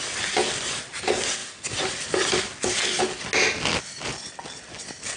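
Wooden spatula stirring roasted sesame seeds into hot jaggery syrup in a nonstick pan: irregular scraping strokes, the loudest a little under three and a half seconds in.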